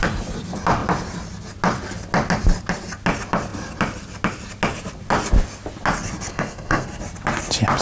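Chalk on a blackboard as words are written out: a quick, uneven run of sharp taps and short scrapes, a few strokes a second.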